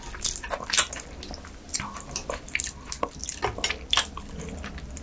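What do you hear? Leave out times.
Close-miked wet chewing and mouth sounds from eating raw ice goby sashimi dressed in sauce: a dense run of short wet clicks.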